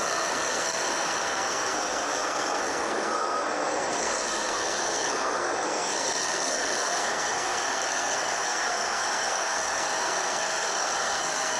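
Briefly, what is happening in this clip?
Caterpillar D8T dozer's C15 ACERT diesel engine running steadily under load while the dozer works, heard close to the exhaust stack.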